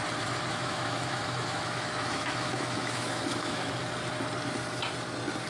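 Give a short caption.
Chopped onions and jalapeños sizzling steadily in hot oil in a stainless steel stockpot as the fresh vegetables give off their water, with a few short clicks.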